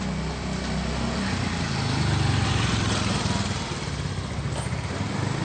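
Small motorcycle riding past close by, its engine growing louder to a peak about two and a half seconds in, then fading away.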